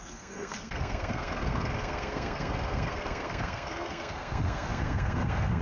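Wind buffeting the microphone outdoors, a gusty low rumble that starts about a second in and gets louder near the end, with faint voices under it.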